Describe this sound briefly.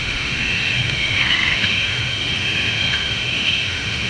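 Frogs croaking.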